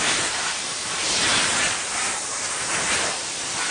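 Compressed-air blow gun on a shop air hose blasting sanding dust off freshly sanded poplar boards: a loud, continuous hiss of air that swells and eases a little.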